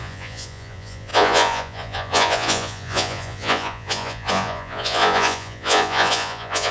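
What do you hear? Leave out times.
Hydraulic excavator's diesel engine running with a steady low hum.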